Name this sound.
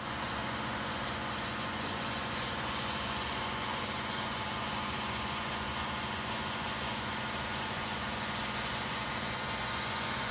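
machine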